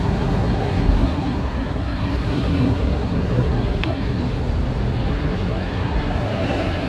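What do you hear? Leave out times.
City street traffic: a steady rumble of passing cars and other vehicles.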